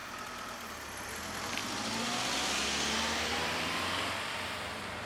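A car driving past close by over the level crossing. Its engine and tyre noise swells to a peak about three seconds in, then eases off.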